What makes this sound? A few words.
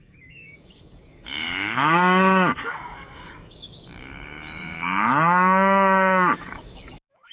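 farm animals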